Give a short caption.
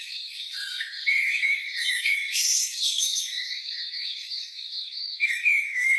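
Several songbirds singing and chirping.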